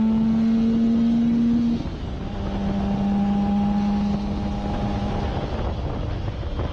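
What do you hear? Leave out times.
1966 Suzuki T20 (X-6 Hustler) two-stroke twin running under way.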